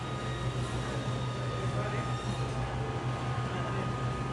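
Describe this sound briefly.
Steady low machine hum with a thin, constant high whine above it and a general noisy background.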